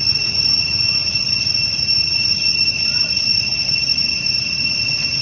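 Steady, high-pitched insect drone holding several unwavering pitches at once, over a low, even background rumble.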